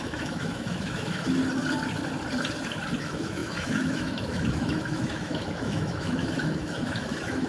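Torrential downpour: a dense, steady rush of heavy rain falling and splashing.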